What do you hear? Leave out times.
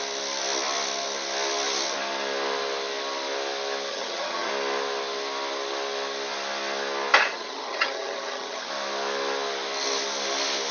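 Bench grinder running with a wire wheel, humming steadily while small metal vise parts are held to it; the wire scrubs against the metal in spells, adding a hissing rasp.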